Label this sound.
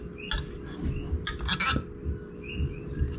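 spoon stirring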